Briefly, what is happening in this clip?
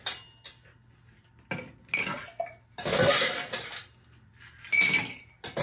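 Ice cubes scooped with a metal scoop from a stainless steel ice bucket and dropped into a glass cocktail shaker, clinking and clattering in about six separate scoops.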